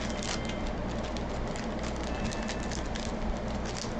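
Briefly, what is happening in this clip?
Foil trading-card booster pack being torn and crinkled open, a string of irregular crackles as the stubborn wrapper resists. A steady air-conditioner and fan hum runs underneath.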